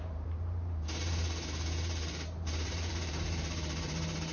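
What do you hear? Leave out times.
Air-over-hydraulic truck jack's air pump chattering as it lifts the semi truck.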